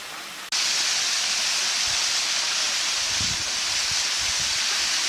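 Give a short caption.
Steady rushing of a waterfall pouring into a pool.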